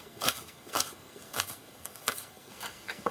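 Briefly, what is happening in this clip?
Food-prep sounds: a fork scraping and clinking against a glass bowl as mashed potato is mixed.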